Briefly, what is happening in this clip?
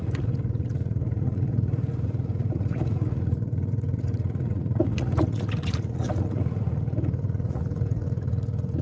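A small boat engine running steadily at low speed, with scattered knocks and clatter as a fishing net is hauled in by hand over the wooden outrigger canoe.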